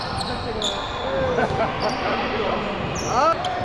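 A basketball being dribbled on a hardwood gym floor, several bounces at an uneven pace, with voices in the gym behind.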